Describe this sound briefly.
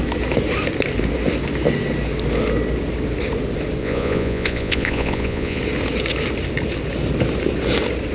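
Wind rumbling on an action camera's microphone.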